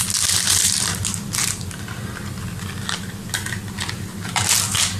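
Plastic packaging bag rustling and crinkling as it is handled, strongest in the first second or so, then a few short rustles near the end. A low steady hum runs underneath.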